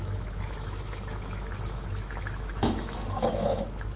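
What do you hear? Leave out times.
Potato and soya chunk curry in thick gravy bubbling faintly as it simmers, over a steady low hum.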